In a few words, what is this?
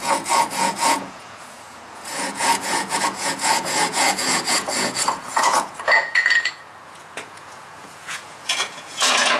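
hand saw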